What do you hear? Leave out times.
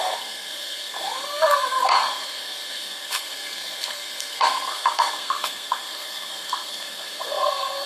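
Kittens mewing while competing at a food bowl.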